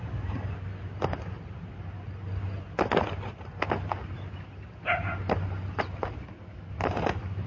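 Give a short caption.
Dove caught in a ground trap flapping its wings in sharp slaps and clatters against dry grass, in irregular bouts.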